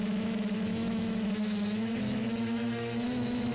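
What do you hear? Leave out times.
An SK450 quadcopter's four brushless motors and propellers whir loudly, heard from a camera mounted on the craft. The pitch rises and falls with the throttle.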